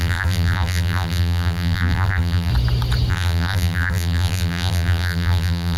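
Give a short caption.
Cat licking Churu lickable paste treat off a ceramic dish.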